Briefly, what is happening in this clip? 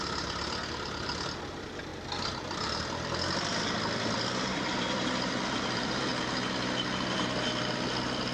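A large engine running steadily.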